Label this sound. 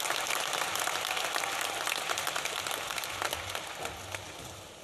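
applause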